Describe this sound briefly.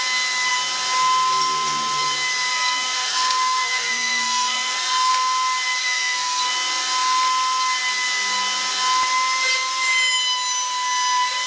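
Table-mounted wood router running at speed with a steady high whine.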